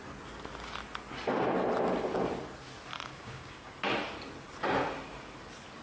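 Handling noise from a hand-held camera: a longer rustling bump about a second in, then two sharp knocks about three and a half and four and a half seconds in, each fading quickly.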